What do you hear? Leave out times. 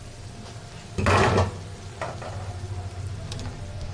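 Green beans and chicken sizzling in a pan on low heat as the lid comes off and a spatula stirs through them, with small scrapes and clicks.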